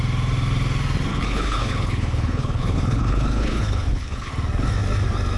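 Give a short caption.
Motorcycle engine heard from the rider's seat.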